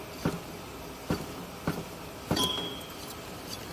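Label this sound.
generator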